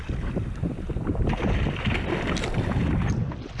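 A hooked yellowtail kingfish splashing at the surface beside a kayak, with irregular splashes from about one and a half seconds in, over steady wind noise on the microphone.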